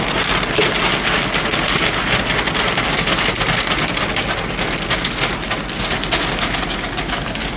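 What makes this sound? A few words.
plastic film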